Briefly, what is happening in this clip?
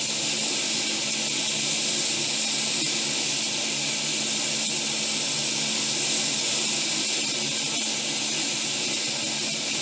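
Hot air rework station blowing a steady hiss of air, desoldering a shorted MOSFET from a laptop motherboard.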